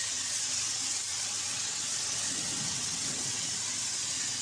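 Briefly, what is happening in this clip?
Compressed-air paint spray gun hissing steadily as it sprays paint onto a door, with a low steady hum underneath.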